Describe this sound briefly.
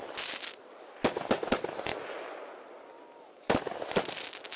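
Aerial fireworks going off in quick succession.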